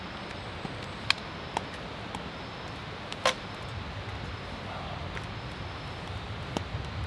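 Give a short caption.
Twigs burning in a Bushbuddy wood stove.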